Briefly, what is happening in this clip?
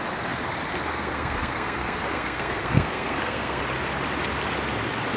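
Shallow river rushing over stones in small rapids: a steady wash of water noise that swells slightly.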